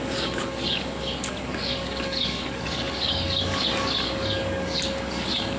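Small birds chirping in the background, short high chirps repeating a few times a second, over a faint steady hum.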